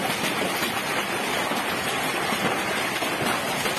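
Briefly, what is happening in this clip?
Heavy hailstorm: hailstones and rain pelting down hard on the roof overhead and the yard, a dense, steady clatter of countless impacts.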